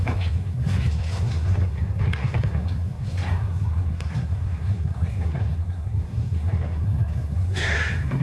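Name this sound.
applause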